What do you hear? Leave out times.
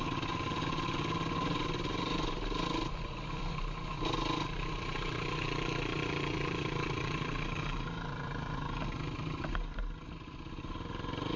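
Sport quad's engine running under way on a dirt trail, its revs rising and falling with throttle and gear changes.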